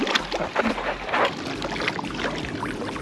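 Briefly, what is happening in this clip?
Small waves lapping and splashing irregularly against the rocks of a lake shore.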